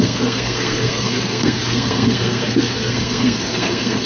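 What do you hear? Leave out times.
Handling noise: soft rustling with a few sharp knocks.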